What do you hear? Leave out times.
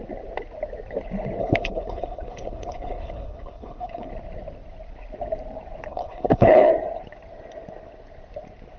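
Muffled underwater noise picked up by a submerged camera.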